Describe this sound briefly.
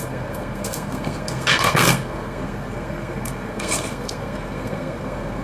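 Scissors snipping and small parts being handled as strips of Kapton tape are cut and pressed onto a camera shutter: about half a dozen short, sharp clicks and snips spread out with pauses between them.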